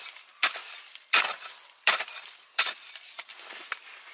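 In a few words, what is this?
hoe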